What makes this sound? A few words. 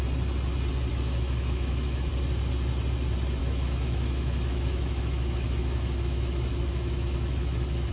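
combine harvester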